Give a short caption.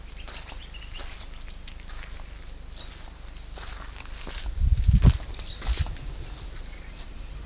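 Birds chirping and calling on and off in the bush.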